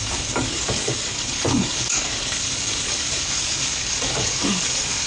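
Butter sizzling as it melts in a wok over a gas flame, a steady fine hiss, with a sharp click about one and a half seconds in.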